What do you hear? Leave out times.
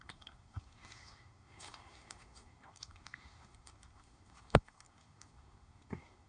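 A person chewing pizza close to the microphone: soft, irregular chewing and mouth noises.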